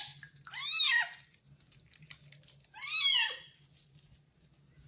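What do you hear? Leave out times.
Very young ginger kitten meowing loudly and over and over during its first bath.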